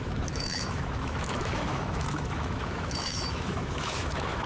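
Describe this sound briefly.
Wind and sea noise around a small boat, an even low rumble.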